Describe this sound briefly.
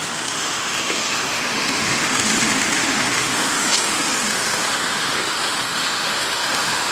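N scale model trains running along the track: a steady hiss of the wheels and motors.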